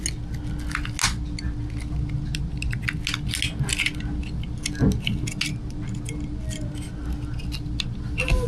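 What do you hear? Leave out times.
Plastic shell of an Audi A8 smart key fob being pried open with a flat tool: a scatter of small sharp plastic clicks and snaps.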